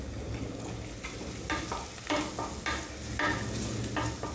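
Onions and ground masala powder sizzling in a pressure cooker pan while a wooden spatula stirs and scrapes the pan bottom. From about one and a half seconds in, the scrapes come roughly twice a second. The spice powder is being sautéed to cook out its raw smell.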